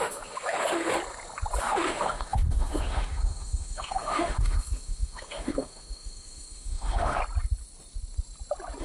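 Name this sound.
water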